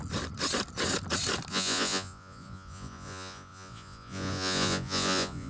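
Radio-controlled rock crawler grinding and scrabbling on bare rock as it is driven on a steep slab, in two loud spells of scraping: one about half a second in, lasting nearly two seconds, and a shorter one near the end, with mechanical drivetrain noise.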